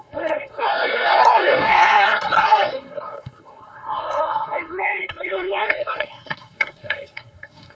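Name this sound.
shouting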